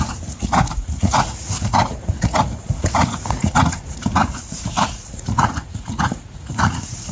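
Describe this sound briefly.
A horse trotting and cantering on grass under a rider.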